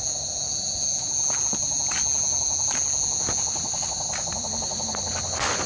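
Steady chorus of crickets, a constant high trill at two pitches. There are a few light knocks and clicks from steps over the river stones, one louder near the end.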